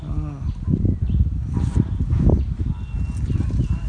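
Low rumble and knocking handling noise from a handheld phone microphone carried while walking among garden plants, with a short pitched vocal sound near the start.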